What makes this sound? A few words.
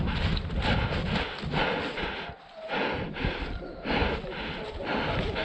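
footsteps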